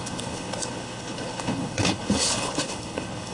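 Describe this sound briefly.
Double-sided tape and a fabric strip being handled on a cutting mat: soft rustling.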